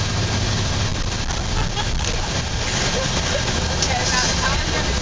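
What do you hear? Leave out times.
School bus engine and road noise heard from inside the cabin.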